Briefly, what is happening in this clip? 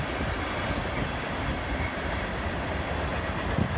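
Freight train of covered hopper cars and autorack cars rolling past.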